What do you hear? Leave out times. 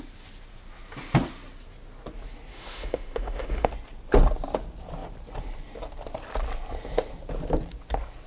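Cardboard Panini Select football hobby boxes being handled and set down on a table.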